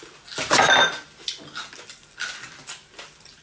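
Eating and tableware sounds: a loud clatter of dishes or utensils about half a second in, then lighter clicks while crispy deep-fried pork knuckle is pulled apart by hand.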